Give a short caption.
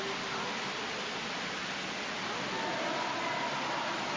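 Steady rushing of water in a penguin pool's circulation, an even noise throughout.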